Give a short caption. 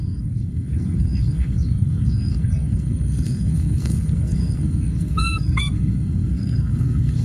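Steady low outdoor rumble.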